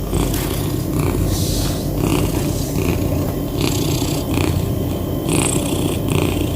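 A lilac tortie British Shorthair cat purring steadily, heard close up, the purr swelling and easing gently with her breathing. A contented purr from a cat in a very happy mood.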